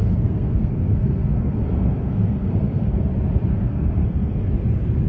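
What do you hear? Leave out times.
Wind buffeting the microphone: a steady, low rumbling roar.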